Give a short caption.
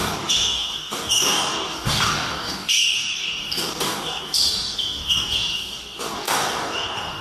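Squash rally.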